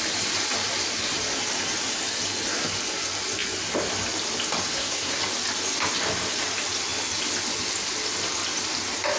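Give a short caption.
Hot oil sizzling steadily as wheat-flour and maida dough snacks deep-fry, with scattered sharp clicks and pops.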